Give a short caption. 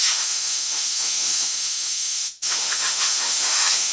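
Compressed air from a coiled air hose blowing cutting shavings off a freshly cut plastic truck grille.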